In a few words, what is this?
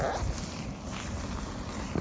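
sizzling steak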